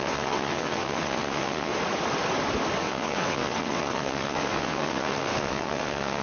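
Mountain creek flowing steadily over rocks, an even rush of water with no breaks.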